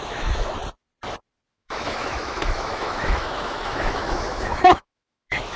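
Water rushing steadily out of a small pond outlet over rocks, with a few low bumps on the microphone. The sound cuts out completely twice, and a short voice sound is heard about four and a half seconds in.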